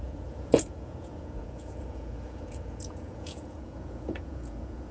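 Small handling clicks and taps: one sharp click about half a second in, then a few faint ticks, over a low steady background hum.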